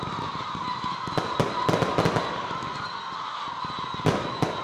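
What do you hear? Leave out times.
Fireworks display: aerial shells bursting in quick clusters of sharp bangs over a continuous hiss.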